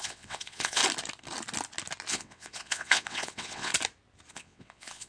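Foil wrapper of a 2014 Topps Chrome football card pack crinkling and tearing as it is ripped open by hand: a quick run of crackles that dies down about four seconds in.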